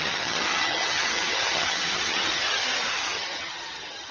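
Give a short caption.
IcePro inflatable roof-eave sleeve being activated to shed ice and snow.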